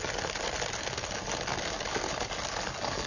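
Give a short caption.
A car tyre crushing things in two edited clips: a short burst of crunching.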